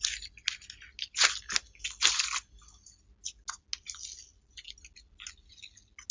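Glossy slime being stretched, folded and squeezed by hand, giving faint, irregular sticky crackles, some in quick clusters.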